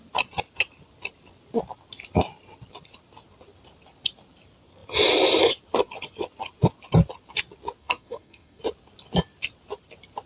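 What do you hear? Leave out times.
Close-miked eating sounds from a person eating rice and fish by hand: a steady run of wet chewing clicks and mouth smacks.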